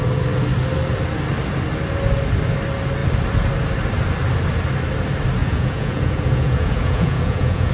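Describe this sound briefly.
Interior of a 2006 New Flyer electric trolleybus under way: a steady low rumble of the ride.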